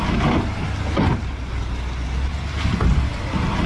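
Chevy Silverado ZR2's 6.2-litre V8 running at low revs as the truck crawls over rocks, with several sharp knocks from the truck meeting the rock. The loudest knock comes about a second in.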